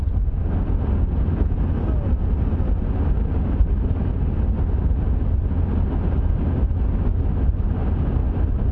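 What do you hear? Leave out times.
Steady road and engine noise of a car cruising on a highway, heard from inside the cabin as a constant low rumble.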